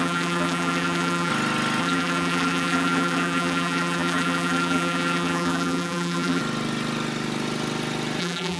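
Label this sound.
mower engine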